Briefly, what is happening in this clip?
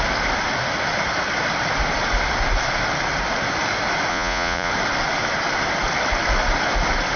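Colorado River rushing steadily over shallow riffles and rocks, with brief low rumbles now and then.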